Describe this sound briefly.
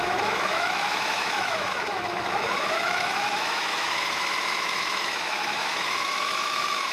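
775 DC motor driving a 3D-printed multi-stage planetary gearbox, running with a whine from the motor and plastic gears.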